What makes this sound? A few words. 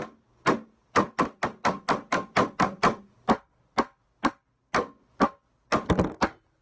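bucket drum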